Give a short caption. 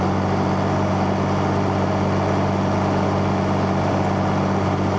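Older Fendt tractor's diesel engine running at a steady speed while the tractor drives along, heard close to its upright exhaust stack on the bonnet. The deep, even note holds without any change in revs.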